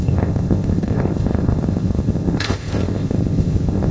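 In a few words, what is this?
softball bat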